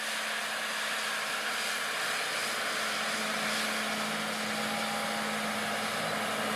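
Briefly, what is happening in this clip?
John Deere 8650 four-wheel-drive tractor's 10.1-litre diesel engine running steadily under load as it pulls a no-till drill, with a steady whine over the engine note.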